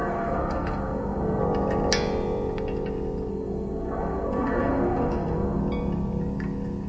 Soundscapes > Nature
Text-AeoBert-Pad-pings-12
Here are a few edits from a long recording (12 hour) of storm Bert November 2024 here in central Scotland. The sounds are both the wind swelling on the harp in addition to the rain hitting the strings of my DIY electric aeolian harp. THis is a selection of short edits that reflect the more interesting audio moments captured.
pings, rain, moody, aeolian, storm, swells